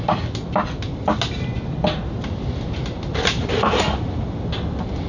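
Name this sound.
knife chopping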